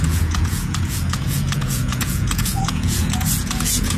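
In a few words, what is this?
spray bottle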